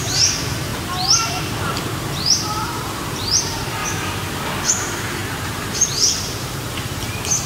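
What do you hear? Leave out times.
A bird calling over and over in forest.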